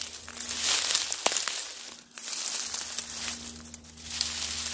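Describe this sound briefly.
Footsteps crunching and swishing through dry leaf litter and brush, in irregular surges, with a few sharp snaps among them.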